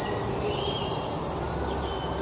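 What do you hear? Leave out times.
Birds chirping and trilling over a steady outdoor background: short high notes scattered throughout.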